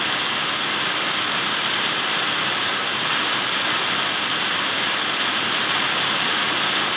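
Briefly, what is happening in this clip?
Steady even hiss of gym room tone, with no distinct sounds standing out.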